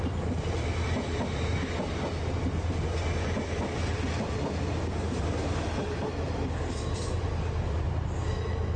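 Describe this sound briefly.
A train moving through a station with a steady low rumble.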